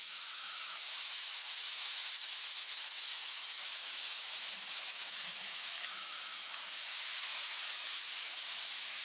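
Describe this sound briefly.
Steady hiss of outdoor forest background noise, swelling gradually louder.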